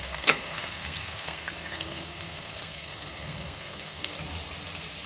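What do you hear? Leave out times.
Hot oil sizzling steadily as stuffed pooris deep-fry in a kadhai, the sizzle starting as a poori is slipped into the oil. A few sharp clicks sound above it.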